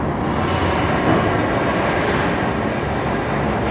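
Timber yard machinery running: a steady industrial rumble with a few faint knocks.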